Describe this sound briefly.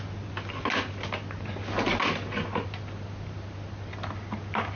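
Plastic clicks and rustles of an optical audio cable plug being worked into the optical input on the back of a JBL Bar 300 soundbar, with the cable and hands rubbing against the casing. The clicks come irregularly.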